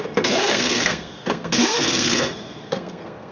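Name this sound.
impact wrench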